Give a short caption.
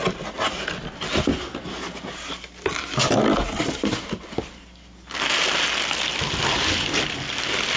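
Hands opening a taped cardboard shipping box: scraping and tearing of packing tape and cardboard flaps, in irregular bursts with short pauses.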